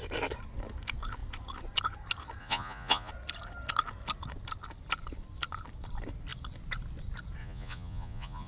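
A person chewing spicy fried snail meat close to the microphone, with wet mouth sounds and many short sharp clicks throughout.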